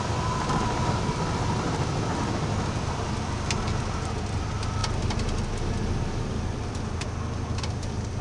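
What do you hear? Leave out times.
Cessna 172's propeller engine at low power, heard from inside the cabin as the plane rolls out after landing and taxis.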